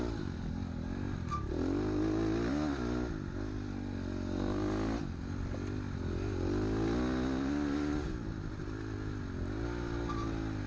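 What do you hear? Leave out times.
Off-road dirt bike engine revving up and down over and over as the rider works the throttle along a rough singletrack trail.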